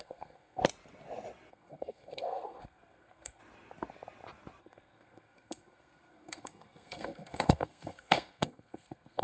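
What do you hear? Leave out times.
Handling noise: irregular sharp clicks, taps and rustling as the camera and objects are moved about and set up, with some quieter stretches between.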